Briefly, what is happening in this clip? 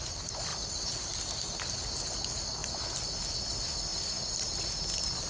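A night chorus of insects keeps up throughout: a steady high shrill and a very high, fast-pulsing trill.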